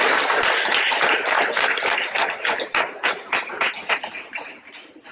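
Audience applauding, the clapping thinning to a few scattered claps and dying away about five seconds in.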